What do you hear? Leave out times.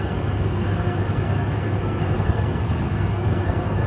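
NJ Transit diesel-hauled commuter train running at the platform: a steady low engine rumble with rail noise.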